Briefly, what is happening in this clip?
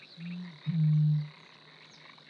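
Eurasian bittern booming: a series of deep, hollow hoots, the lowest voice of any Polish bird, likened to blowing across a bottle.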